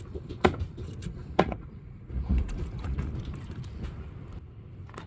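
Two sharp knocks about a second apart, then cubed potatoes and water tipped into a bowl with a splash about halfway through.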